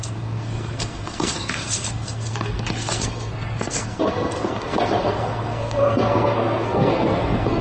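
Tennis ball struck back and forth in a rally: sharp racquet hits every second or two, with scuffling footsteps on the court.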